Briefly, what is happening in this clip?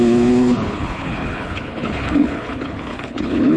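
Yamaha 250 dirt bike engine racing under throttle.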